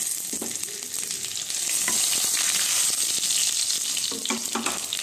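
Tempering spices (cumin seeds, dried red chillies, curry leaves and asafoetida) sizzling and crackling in hot oil in a kadhai, stirred with a wooden spatula.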